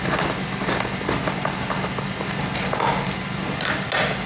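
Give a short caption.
Scattered light clicks and knocks from bolts being tightened on a gaming chair during assembly.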